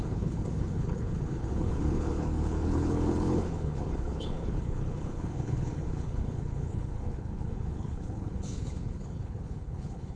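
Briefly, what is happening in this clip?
SYM Bonus 110 motorcycle's small single-cylinder four-stroke engine running under way.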